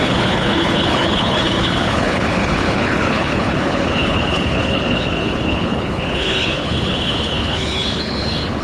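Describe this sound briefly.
Road traffic at a busy intersection: cars and motorcycles passing and turning, with a steady hum of engines and tyres.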